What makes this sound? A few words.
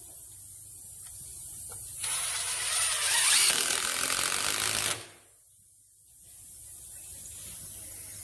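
cordless drill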